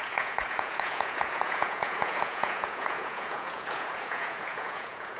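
Audience applauding. A run of sharp individual claps, about five a second, stands out at first over the wash of many hands clapping, and the applause dies down near the end.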